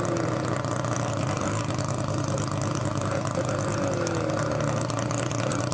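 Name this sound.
rotary engine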